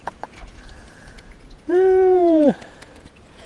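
A small bass being landed on rod and reel: quick irregular clicks and light splashing as the fish is brought in. A little after one and a half seconds in comes a single pitched vocal call, about a second long, that dips in pitch as it ends; it is the loudest sound.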